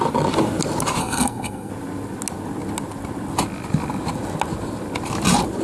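A handful of faint, irregularly spaced small clicks and taps, the sharpest about two and a half seconds in.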